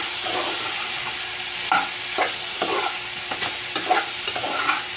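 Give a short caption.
Pork pieces sizzling as they fry in a metal pot, with a spatula scraping and knocking against the pot as they are stirred.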